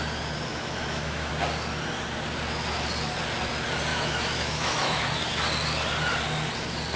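Electric 1/10 RC buggies' brushless motors whining, rising and falling in pitch as the cars accelerate and brake around the track, over a steady low hum. There is a sharp click about one and a half seconds in and two quick knocks near the end.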